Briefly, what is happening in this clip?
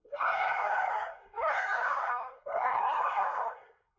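Two people screaming in fright: four long, high screams, the last one the longest.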